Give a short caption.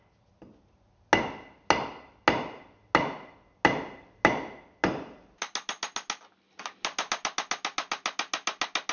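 Hammer striking steel, driving pillow block bearings onto a steel tube.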